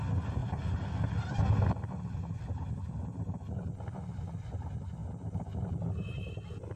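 Steady, loud low rumble of a car running, with wind buffeting the phone microphone. A brief high tone sounds about six seconds in.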